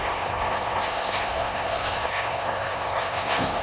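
Gravity-feed airbrush spraying paint: a steady high hiss of air and atomised paint, with a faint steady hum underneath.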